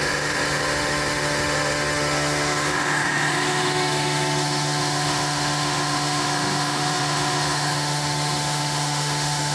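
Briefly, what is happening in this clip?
Small electric motor spinning the magnet disc of a homemade coil generator at speed: a steady motor hum with a whine and whirr, running continuously.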